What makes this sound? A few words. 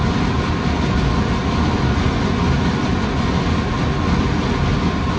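train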